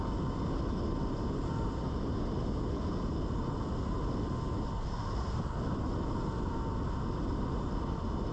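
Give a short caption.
Talaria Sting electric dirt bike being ridden.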